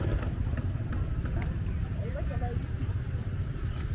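Steady low rumble of motorbike and street traffic at a roadside market, with faint voices in the background.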